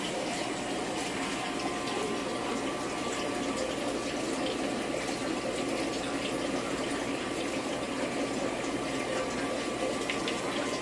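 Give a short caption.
Aquarium filter pump running steadily, with a constant rush of moving water and a faint steady hum.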